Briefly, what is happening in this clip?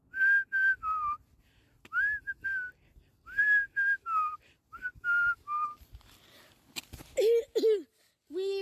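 A child whistling a tune, a run of short notes stepping up and down in pitch.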